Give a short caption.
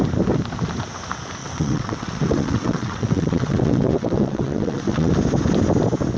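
Wind buffeting the microphone.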